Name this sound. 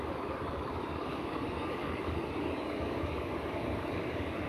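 train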